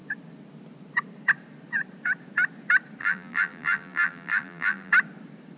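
Pot-style friction turkey call worked with a wooden striker, giving hen yelps: one soft note, then a run of about thirteen yelps at about three a second, growing louder before stopping.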